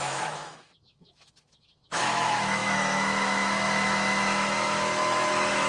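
Black & Decker jigsaw cutting through thick timber with a blunt metal-cutting blade, the wrong type for wood. It runs, stops about half a second in, then starts again about two seconds in and runs steadily.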